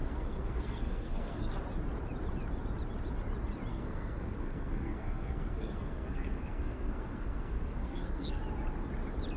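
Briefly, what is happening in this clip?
Steady low outdoor ambient rumble, with faint, scattered high chirps of distant birds.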